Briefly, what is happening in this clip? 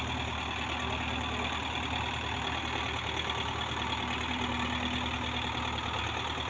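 Diesel engine of a Russian-made farm tractor running hard under heavy load as it pulls a fully loaded sugar-cane trolley through mud. The drone is steady and loud throughout.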